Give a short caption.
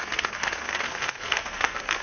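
A large crowd applauding steadily, with many hands clapping at once.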